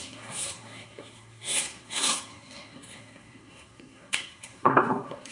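A person slurping instant fried noodles off chopsticks: several short, hissy slurps with chewing between them, and a louder, fuller sound near the end.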